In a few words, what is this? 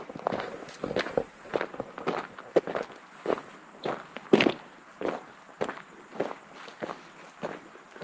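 footsteps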